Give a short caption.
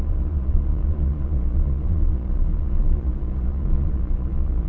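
A car driving steadily, with a low, even rumble of tyres and engine.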